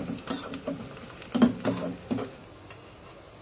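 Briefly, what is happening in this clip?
A spoon stirring and scraping in a small metal pan of hot ghee tarka with chopped green chilli and coriander.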